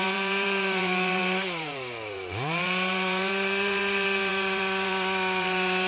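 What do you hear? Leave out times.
Stihl MS 382 two-stroke chainsaw ripping lengthwise through a thick wooden plank at full throttle.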